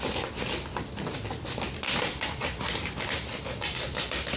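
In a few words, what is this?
paper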